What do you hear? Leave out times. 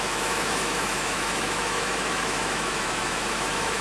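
Mercedes-Benz car engine idling steadily, heard from inside the cabin as an even hiss with a faint low hum.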